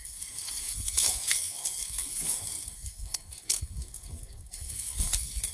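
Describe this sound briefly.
Dry grass and brittle stalks rustling and crackling close to the microphone as hands push through them among loose rocks.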